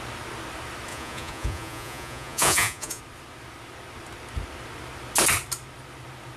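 Brad nailer firing twice, about three seconds apart, driving nails through a pine strip into a board: each shot a short sharp bang followed by a small click.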